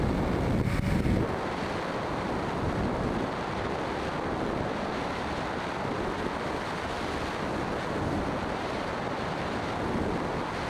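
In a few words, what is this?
wind noise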